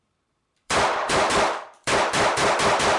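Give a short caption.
Browning GPDA9 blank pistol firing Walther 9mm P.A.K. blank cartridges in rapid succession.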